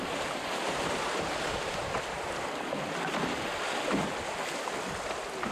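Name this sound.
river rapids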